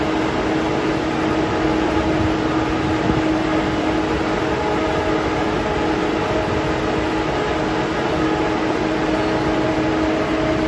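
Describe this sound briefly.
ICE 1 (class 401) power car humming at close range.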